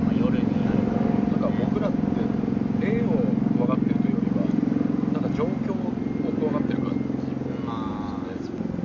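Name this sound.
speech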